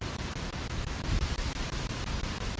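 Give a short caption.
Wind buffeting the microphone: a steady, gusting rumble and hiss.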